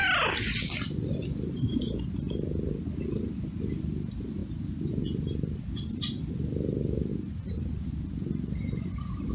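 Young tabby cat meowing once at the start, then purring steadily while being stroked, the purr swelling and easing with its breaths.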